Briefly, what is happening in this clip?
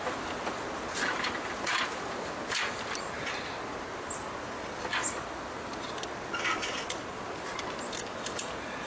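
A few sharp clicks and knocks from handling and fitting a solar motion-sensing security light on a wooden gate post.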